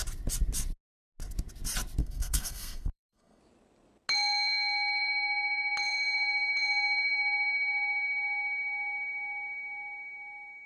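Two scratchy strokes of writing on paper, each about a second and a half long. Then, about four and a half seconds in, a bell is struck once and rings with a clear, slightly wavering tone that dies away slowly, with two faint ticks early in the ring.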